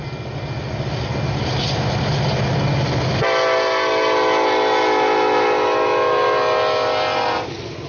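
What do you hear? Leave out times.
Union Pacific freight locomotive horn blowing the grade-crossing signal: long, long, short, long. Under it is the low rumble of the approaching diesel locomotives, which grows louder.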